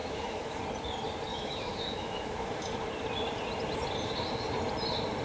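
A diesel locomotive's engine running steadily at a distance as it approaches, with birds chirping over it.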